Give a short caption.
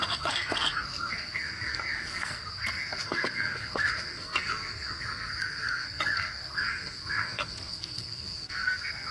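Rural outdoor ambience.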